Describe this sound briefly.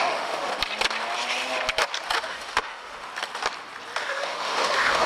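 Skateboard wheels rolling on concrete, with several sharp wooden clacks of the board popping and landing.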